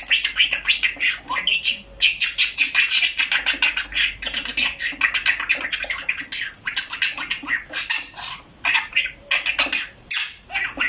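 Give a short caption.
Budgerigar warbling and chattering: a fast, near-continuous run of chirps, clicks and squawky notes with brief pauses.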